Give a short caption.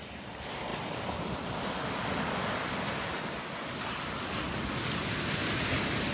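Ocean surf breaking and washing up onto a sandy beach.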